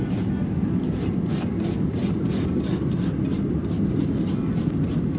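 Farrier's rasp being drawn back and forth in short strokes, about three a second, over a steady low rumble.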